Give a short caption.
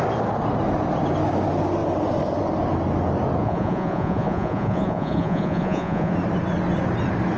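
Steady airport apron noise: airliner jet engines running at idle, a continuous low hum with a mid-pitched rush, as a jet taxis past.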